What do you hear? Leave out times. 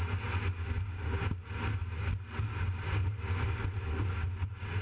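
Jet boat running at speed across choppy lake water: a steady, loud low engine drone under a constant rush of water and wind. Irregular sharp knocks come through it as the hull hits the waves.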